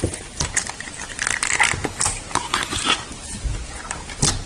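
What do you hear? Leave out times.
Slime being poked, pressed and squeezed by fingers.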